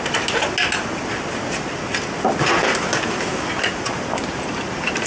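Scattered light clicks and taps of a 2.5-inch hard drive in its sheet-metal bracket being handled by hand, with a couple of louder clicks about a second in and near the middle.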